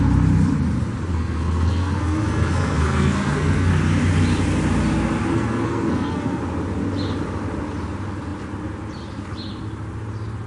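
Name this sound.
car engine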